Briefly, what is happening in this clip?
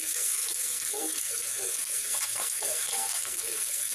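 Fried eggs sizzling in bacon grease in a cast iron skillet: a steady hiss with small crackles and pops.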